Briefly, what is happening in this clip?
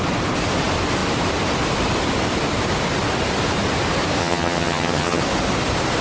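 Bypass water pouring down a concrete dam spillway: a steady, loud rush that does not let up.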